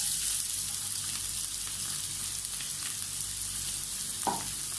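Chopped onion sizzling in hot oil in a pan, the sizzle starting suddenly as the onion is tipped in and then holding steady, with one brief knock a little over four seconds in.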